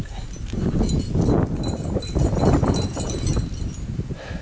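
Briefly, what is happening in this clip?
Climbing hardware racked on a harness (cams and carabiners) jingling and clinking as a climber jams up a granite crack, over heavy irregular low buffeting on the camera's microphone.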